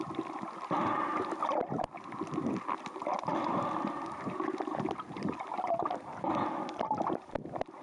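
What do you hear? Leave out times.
Muffled, surging water sloshing and gurgling, heard underwater through the camera's own microphone while snorkelling, with scattered sharp clicks.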